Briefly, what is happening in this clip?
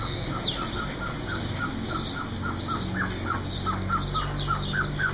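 Golden pheasant chicks peeping.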